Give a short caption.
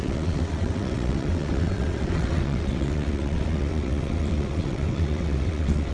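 Steady low rumble of a moving car's engine and tyres heard from inside the cabin.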